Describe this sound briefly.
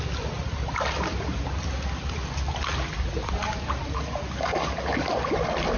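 A spaniel wading through shallow creek water, its legs splashing and sloshing in irregular strokes.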